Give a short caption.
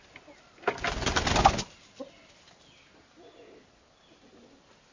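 Domestic hens clucking.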